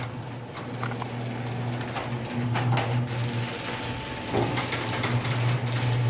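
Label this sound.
garage door opener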